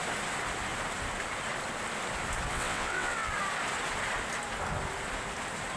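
Steady typhoon rain, an even hiss, with a brief faint falling whistle about three seconds in.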